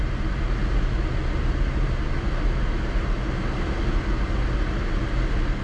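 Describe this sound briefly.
Car engine and road noise heard from inside the cabin while driving on a snow-covered road.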